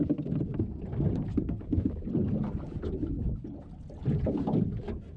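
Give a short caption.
Water slapping and sloshing against the hull of a small metal boat, with irregular knocks and bumps from movement in the boat.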